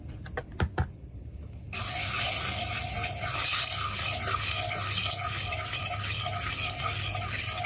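Curry powder frying in hot oil in a pot on a gas stove, the Jamaican step of 'burning' the curry before the meat goes in. There are two sharp clicks about half a second in, then a loud, steady sizzle starts suddenly about one and a half seconds in as a spoon stirs the curry through the oil.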